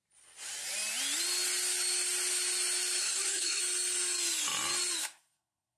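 Cordless drill motor spinning up a brass spinning top gripped by its stem in the chuck: a whine that rises in pitch for about a second, runs steady at full speed, dips briefly and recovers near the end, then cuts off.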